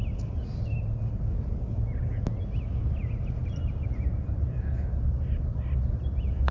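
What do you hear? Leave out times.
Small birds chirping faintly and repeatedly over a steady low rumble.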